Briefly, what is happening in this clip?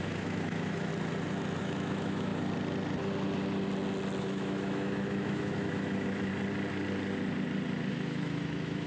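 A PowerSmart 209cc single-cylinder four-stroke walk-behind mower engine running steadily under load, cutting thicker grass with side discharge.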